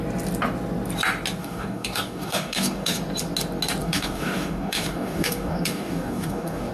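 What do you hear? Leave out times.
A utensil scraping and knocking against a mixing bowl as a thick creamy chicken mixture is scooped out into a glass baking dish: irregular clicks and taps, over a steady low hum.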